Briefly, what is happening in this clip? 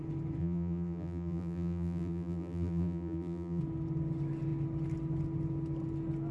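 Steady drone of a jet airliner heard from inside the passenger cabin while it taxis: an even rumble with two constant humming tones, one low and one a little higher, that does not change.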